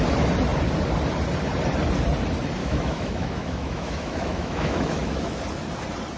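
Wind buffeting a phone's microphone: a loud, steady rushing noise with a low rumble that slowly fades.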